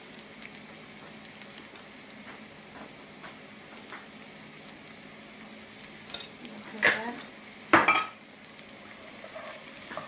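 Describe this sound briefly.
Sliced sausages sizzling in a frying pan and being stirred with a wooden spoon, with a steady hiss of frying.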